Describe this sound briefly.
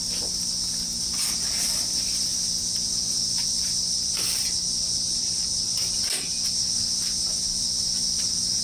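Insects chirring in a steady, high-pitched chorus. A few short knocks and clatters come over it as the pizza is handled.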